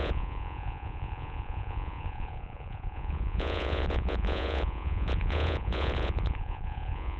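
Dirt bike engine running close under the microphone as it rides a rough trail, its throttle easing off about two and a half seconds in and opening up again, with rough noisy bursts through the second half.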